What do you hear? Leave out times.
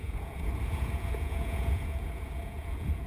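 Airflow buffeting the microphone of a camera worn by a wingsuit pilot in flight: a steady, low rush of wind.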